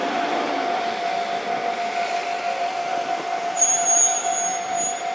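Japanese level-crossing warning bell ringing in a fast, steady repeat while a KiHa 40-series diesel railcar train runs past over the rails. A brief high-pitched squeal about three and a half seconds in.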